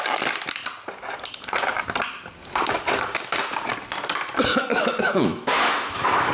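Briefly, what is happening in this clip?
Stiff plastic blister packaging crackling and rustling in irregular bursts as an action figure is worked free of it by hand.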